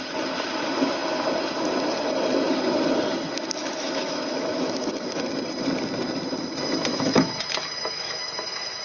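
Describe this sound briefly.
Metal lathe running with a parting tool cutting off a small high-tensile steel valve blank: a steady motor whine over the cutting noise.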